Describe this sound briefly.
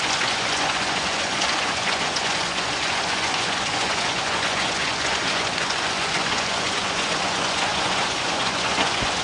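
Heavy hail and rain pelting a paved yard: a dense, steady clatter of countless hailstones and drops striking the ground.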